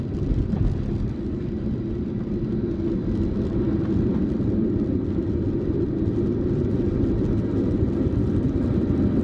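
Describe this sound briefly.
Steady engine and airflow rumble inside the cabin of a Boeing 777-200 on final approach.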